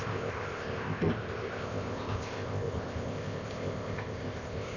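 Diced pork fat frying in a mix of butter and vegetable oil under a glass lid: a steady sizzle, with one short knock about a second in.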